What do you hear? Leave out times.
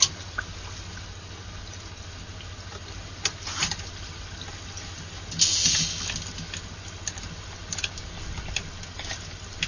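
A beef croquette deep-frying in a deep fryer's oil: a steady bubbling hiss full of sharp crackles and pops.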